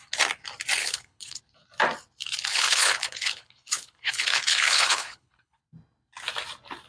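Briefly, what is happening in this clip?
Clear plastic wrap crinkling and tearing as it is cut with scissors and pulled off a cardboard box, in irregular bursts of rustling.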